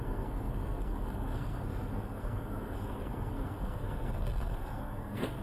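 Steady low rumble of a car's engine and tyres driving in city traffic, heard from inside the cabin through a dashcam microphone. About five seconds in there is one brief sharp click.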